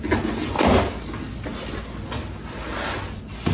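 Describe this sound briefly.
A cardboard shipping box being opened by hand.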